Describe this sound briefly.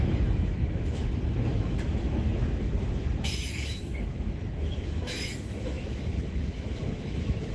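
Container flat wagons of an intermodal freight train rolling past, their wheels giving a continuous rumble on the rails.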